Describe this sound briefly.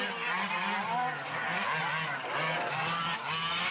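Small two-stroke petrol engines of several 1:5-scale RC race cars, revving up and down as the cars throttle off and on through the corner, a buzzy note that keeps rising and falling.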